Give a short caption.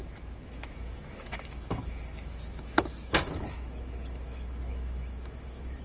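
Several sharp knocks and clicks of gear being handled.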